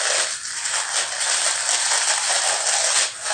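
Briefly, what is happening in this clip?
Crinkly paper streamer rustling as it is pulled hand over hand out of the mouth.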